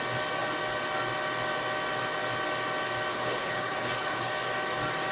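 Metal lathe running with the chuck spinning, giving a steady mechanical whine made of several even tones over a low hum.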